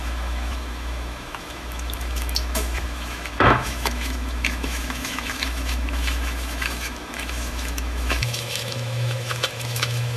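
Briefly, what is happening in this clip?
Wire whisk mixing flour and water into pancake batter in a mixing bowl: a soft, wet scraping and squishing.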